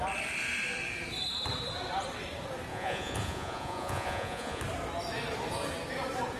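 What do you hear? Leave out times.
Basketball bouncing on a hardwood gym floor as a player dribbles at the free-throw line, amid the echo of voices in a large gym hall.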